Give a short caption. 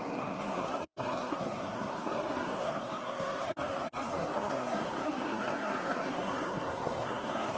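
Gas burner running steadily with a continuous rushing hiss as it heats a small copper pan for tinning.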